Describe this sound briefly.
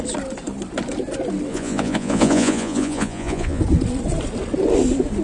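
Domestic pigeons cooing continually in a loft, many birds at once, with scattered clicks and rustles of cardboard as birds are pushed into a box.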